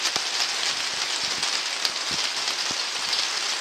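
Rain falling on the polycarbonate covering of an arched greenhouse, heard from inside: a steady hiss of rain with scattered single drop ticks.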